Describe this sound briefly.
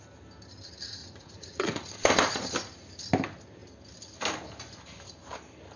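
Steel kitchenware clinking and rattling: a few sharp clinks.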